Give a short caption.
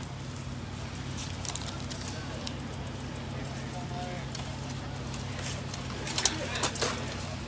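A steady low hum of outdoor street background.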